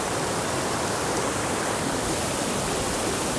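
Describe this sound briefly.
Steady rushing noise of water, even and unbroken, with small shifts in its tone a few times along the way.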